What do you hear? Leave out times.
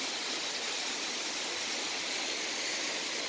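Waterfall, water falling and splashing in a steady, unbroken rush.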